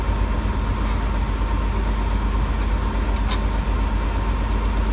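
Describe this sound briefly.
Steady engine hum at an even level, with constant tones running through it, and a few faint, sharp clicks scattered over it.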